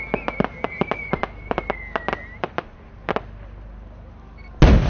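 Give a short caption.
A 10-gō (about 30 cm) Japanese warimono chrysanthemum shell with rising attachments climbing.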